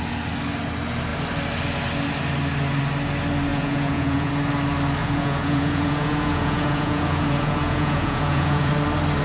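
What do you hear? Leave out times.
Diesel engine of farm machinery running steadily under load.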